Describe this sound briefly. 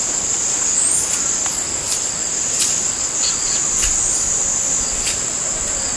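A steady, high-pitched insect chorus drones without a break. Scattered light clicks and scrapes come from a machete blade peeling taro.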